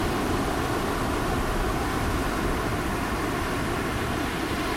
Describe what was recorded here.
Sound of the waves, On the beach, Zoom H2n MS+XY